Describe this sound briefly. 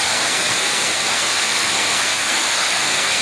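Small rocky stream rushing over shallow riffles: a steady, even wash of running water.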